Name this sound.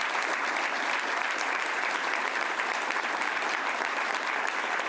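crowd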